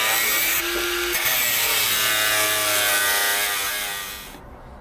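Angle grinder cutting into a seized steel bolt head, its whine wavering in pitch as the disc bites, then stopping sharply about four and a half seconds in.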